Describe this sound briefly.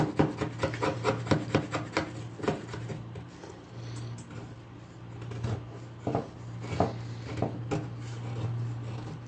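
Hunting knife blade whittling a wooden stick, each stroke a short scrape as a shaving peels off.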